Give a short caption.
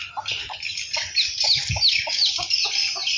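Birds chirping and calling.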